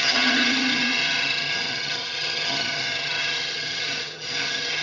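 Wood lathe spinning an ash hollow form while a boring bar's cutter shaves the inside wall: a steady cutting noise over the lathe's hum, easing briefly about four seconds in.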